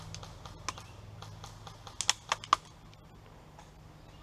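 Airsoft gunfire: scattered sharp clicks and snaps, with a quick run of four loud ones a little over two seconds in and one more near the end.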